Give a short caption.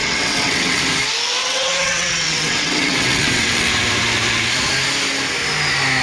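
Angle grinder with a thin cutting disc cutting through a fibre-cement floor sheet: a loud, steady grinding with a motor whine that dips and recovers as the disc bites into the sheet.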